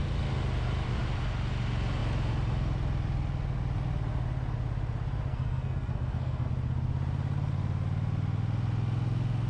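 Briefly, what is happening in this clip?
Honda VT250F Integra's water-cooled V-twin motorcycle engine under way.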